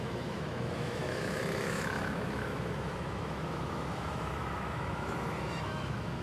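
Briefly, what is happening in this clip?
Motorcycle engine humming steadily while riding slowly in town traffic, under steady road and traffic noise from the surrounding cars and motorbikes.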